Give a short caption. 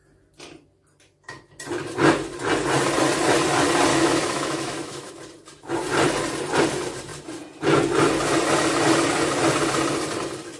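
Electric-motor-driven sewing machine stitching a blouse sleeve seam in five runs, stopping briefly between them.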